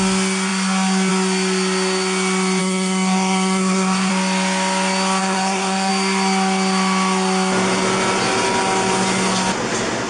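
Electric palm sheet sander running with a steady hum as it sands a laminate countertop, scuffing it ahead of priming and painting. The hum cuts off about nine seconds in, leaving a steady hiss.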